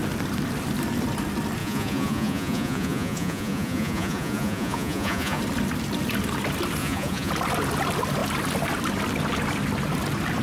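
Steady trickling and pouring of water in a penguin pool, with a run of small crisp splashes and drips in the second half, busiest a little past the middle.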